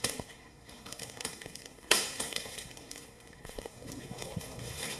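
Clear plastic wrapping, glued onto a cardboard box, crinkling and rustling as it is pulled and cut with scissors, with small scattered clicks and a louder crackle about two seconds in.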